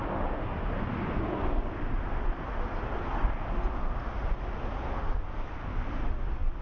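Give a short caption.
Jet engines of a twin-engine SAS Airbus A330 at take-off thrust, climbing out after departure.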